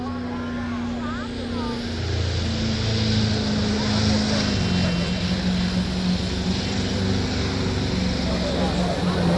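Iveco truck's diesel engine pulling a weight sled under full load, its steady note dropping lower in two steps as the load builds.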